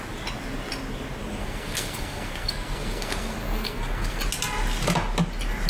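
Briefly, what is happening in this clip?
Close-miked eating sounds: a person chewing KFC fried chicken, with scattered clicks and clinks of food and fingers against a plate and a glass tabletop. A steady low hum runs underneath.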